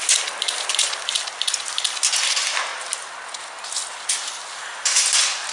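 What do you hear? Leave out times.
Dry grass crackling and rustling.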